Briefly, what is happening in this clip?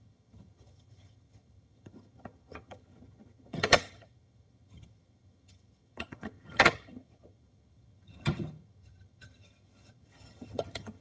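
Wheels and steel axle rods being fitted to a 1960s Mighty Tonka dump truck's steel chassis.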